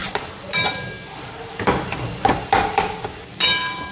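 Spatula stirring and scraping mashed potato and peas in a stainless steel kadai, knocking against the pan in about five short ringing clinks, the loudest a little past halfway.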